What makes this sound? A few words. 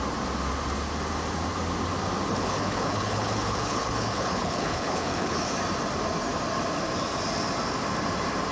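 tram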